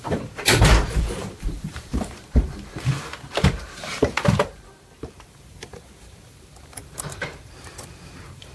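Handling knocks and bumps as a laptop is picked up and its lid opened, the loudest a thump about a second in and several sharper knocks over the next few seconds. After about five seconds it goes quiet, with a few faint clicks.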